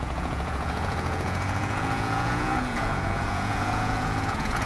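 Yamaha motorcycle engine running while riding, over a steady haze of wind and road noise. About three seconds in, the engine's pitch drops, then it runs on steadily.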